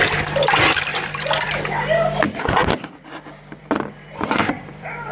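Kitchen tap water running and splashing over chicken in a bowl in a stainless steel sink while the meat is washed. The water stops about halfway through, followed by a few sharp knocks and handling sounds.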